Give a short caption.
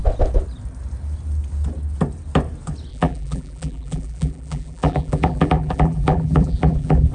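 Heavy cleaver chopping raw meat into mince on a wooden tree-stump block.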